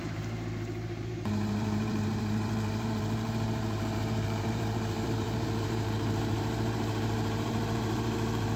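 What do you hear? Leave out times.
Ursus C-360 tractor's four-cylinder diesel running steadily under load, driving a Taarup 101 single-row forage harvester that is chopping maize.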